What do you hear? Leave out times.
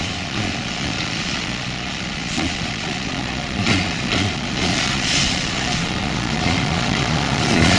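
A Colas Rail Class 70 diesel locomotive approaches and passes close by, growing steadily louder.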